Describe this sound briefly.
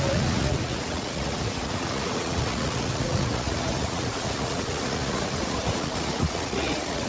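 Steady rushing street ambience with traffic.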